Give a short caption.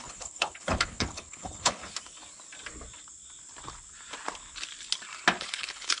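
Scattered light clicks and knocks of jumper-cable clamps and cables being handled, over a faint steady high insect drone.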